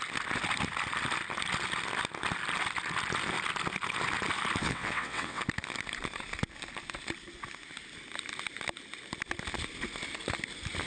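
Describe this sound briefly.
Waterfall water pouring and splashing directly onto the camera: a loud rushing hiss with irregular splattering hits and sloshing that swell and ease as the camera moves in and out of the flow.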